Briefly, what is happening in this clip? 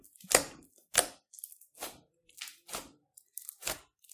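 Foam-bead slime (clear slime mixed with Play-Doh and foam beads) squeezed and pressed by hand, popping and crackling sharply in quick runs of crackles with short pauses between them.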